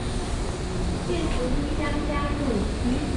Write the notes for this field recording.
From the MRT station car, Then after the platform and hall, went outside the station